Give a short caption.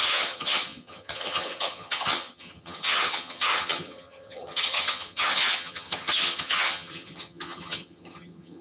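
Packing tape and plastic wrapping being slit with a cutter and torn off a taped parcel: a run of rasping tearing and crinkling strokes that stop and start.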